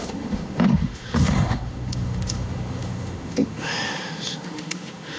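A 25 mm OLFA snap-off utility knife and its steel blade being handled while the blade is changed: two sharp knocks about a second apart, the second with a light metallic rattle, then small clicks and a brief metallic scrape.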